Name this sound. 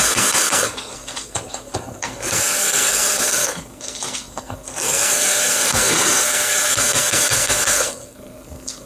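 electric screwdriver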